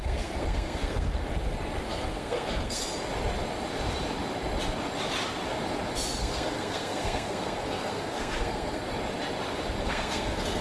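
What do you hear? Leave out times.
A pot of fish soup boiling hard on a gas burner: a steady rumbling roar, with a few sharp clicks.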